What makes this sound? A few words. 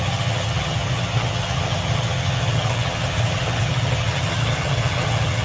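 combine harvester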